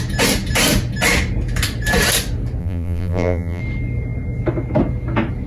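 Rough scraping strokes of a screw tip being twisted by hand into the wall to start a pilot hole, about two a second, stopping about two seconds in. A few light clicks follow near the end.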